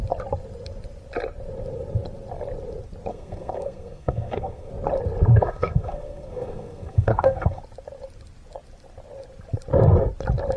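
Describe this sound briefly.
Muffled underwater sound through a waterproof camera housing.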